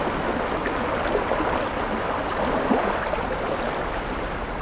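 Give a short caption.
Gentle sea waves washing onto a gravel beach.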